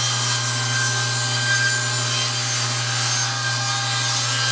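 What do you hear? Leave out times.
Table saw running and ripping a board in shallow passes to true up its twisted edges and faces.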